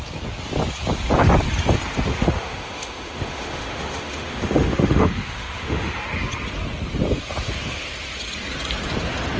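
Wind buffeting the microphone in irregular low rumbling gusts.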